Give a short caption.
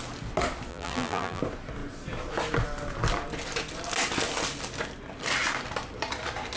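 Foil wrappers of baseball card packs crinkling and tearing as hands open and handle them, in a dense run of sharp crackles.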